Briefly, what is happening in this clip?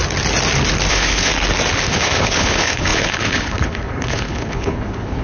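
Metal cooking utensils and cookware clinking and tapping many times in quick succession, each clink ringing briefly.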